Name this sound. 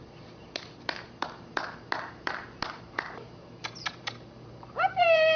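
clicks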